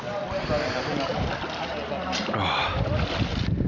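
Pool water splashing and sloshing as a swimmer hauls herself out over the edge onto the concrete deck, with a louder burst of splashing and knocking about halfway through.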